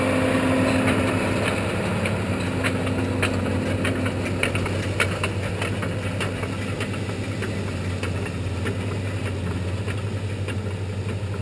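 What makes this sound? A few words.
tractor engine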